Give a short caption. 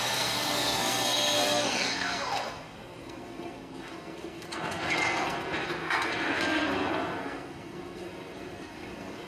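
Electric shop-vacuum motor running with a steady high whine.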